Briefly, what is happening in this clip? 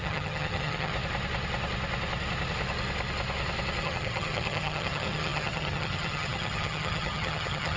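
2014 Suzuki V-Strom DL1000's V-twin engine idling steadily, heard close to the engine, with the knock the owner is recording it for.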